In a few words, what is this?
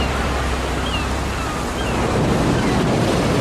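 ocean waves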